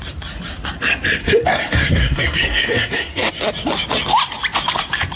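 Laughter in quick, broken bursts, starting about a second in.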